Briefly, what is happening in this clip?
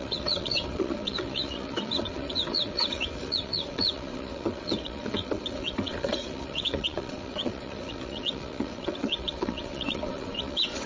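Week-old White Leghorn chicks peeping continuously.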